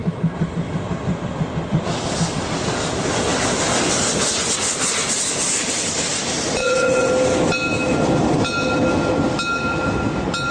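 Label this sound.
steam locomotive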